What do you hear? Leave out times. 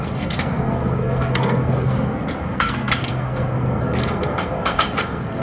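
Wood fire crackling in a metal wood stove: irregular sharp pops and snaps, about a dozen, some in quick pairs, over a steady low hum.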